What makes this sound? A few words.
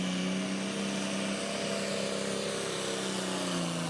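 tractor engine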